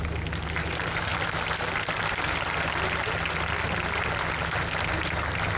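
Audience applauding, a dense patter of clapping that grows a little louder after the first second, over a steady low hum.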